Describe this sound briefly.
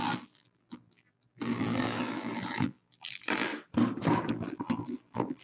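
Cardboard shipping case being handled and opened: a brief scrape.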